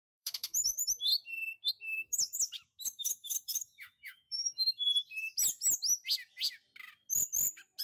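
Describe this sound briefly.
Caged tledekan gunung, a blue flycatcher, singing loud, rapid, high-pitched warbled phrases of varied chirps and trills, with a few short pauses.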